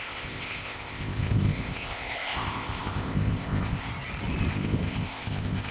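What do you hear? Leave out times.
Rebuilt Bulleid West Country Pacific steam locomotive hissing from its open cylinder drain cocks.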